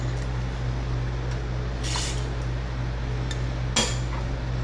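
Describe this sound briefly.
Short hisses of an aerosol spray can.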